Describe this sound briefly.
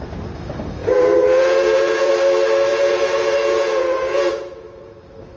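Steam locomotive No. 6's whistle blowing two long blasts.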